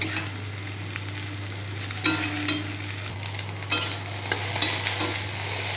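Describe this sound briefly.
Scrambled egg with onion frying in a metal kadai, sizzling steadily while a spatula stirs and scrapes across the pan with scattered clicks. A low steady hum sits underneath.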